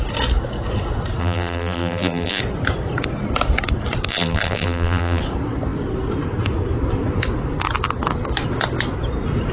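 A crinkly plastic bag handled close to the microphone, giving sharp clicks and crackles in two clusters: from about two to four and a half seconds in, and again around seven and a half to eight and a half seconds in. Under them runs a steady low rumble.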